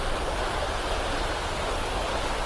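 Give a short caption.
River water rushing over shallow rapids below a low spillway step: a steady, even rush of moving water.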